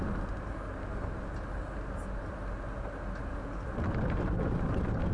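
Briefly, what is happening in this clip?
Car driving on the road, picked up by a dashcam's microphone: a steady low rumble of road and engine noise that swells and eases, with a few short thumps now and then.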